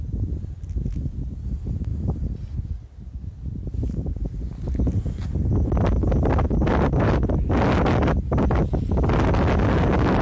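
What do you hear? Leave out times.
Strong wind buffeting the microphone.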